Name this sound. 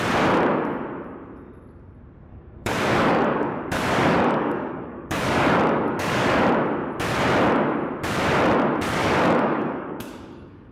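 handgun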